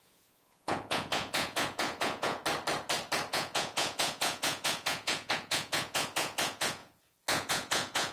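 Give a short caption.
Hammer riveting copper boat nails through the lap of clinker planks, with a dolly held against each nail head.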